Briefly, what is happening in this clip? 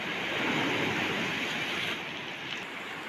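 Sea surf breaking and washing up a pebble beach.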